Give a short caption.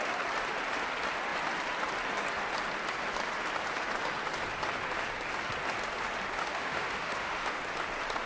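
Concert-hall audience applauding steadily, a dense even clapping that holds at one level, with a few brief voices heard over it.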